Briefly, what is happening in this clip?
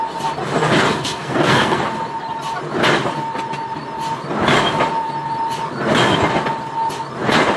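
Large air hammer forging a red-hot iron bar.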